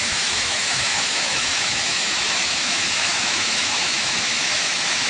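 Waterfall pouring down a rock face into a pool: a steady, unbroken rushing hiss of falling water.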